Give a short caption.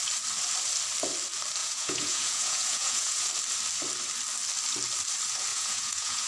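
Ginger-garlic paste and browned onions sizzling in hot oil in a frying pan as they are stirred and fried with a slotted spatula.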